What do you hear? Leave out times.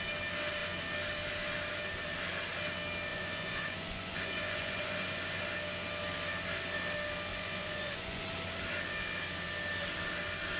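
Dental handpiece spinning an inverted cone bur against a model tooth, smoothing the axial wall of a Class V cavity: a steady whine with hiss.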